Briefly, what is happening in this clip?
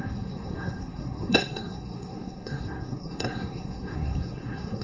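A metal spoon clinking against a plate a few times during eating.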